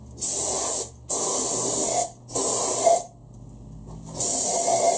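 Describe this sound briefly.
Gravity-feed air spray gun spraying heat-resistant black paint.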